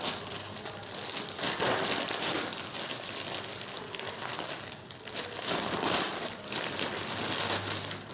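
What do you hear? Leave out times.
Thin plastic courier mailer bag crinkling and rustling as it is handled and pulled open by hand, with a few louder sharp crackles spread through it.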